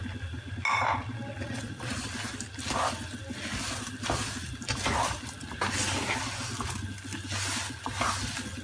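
Wooden spatula stirring a thick, grainy mix of roasted gram flour, dry fruit and sugar in a metal pan, scraping around the pan in repeated strokes. There is a sharp clack against the pan about half a second in.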